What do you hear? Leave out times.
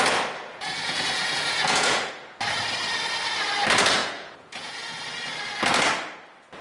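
Cordless impact wrench run in five bursts, each spinning up and hammering as it drives a bolt home.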